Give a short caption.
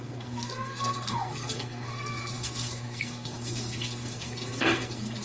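Hand-washing spoons at a sink.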